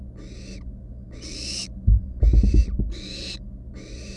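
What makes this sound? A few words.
barn owl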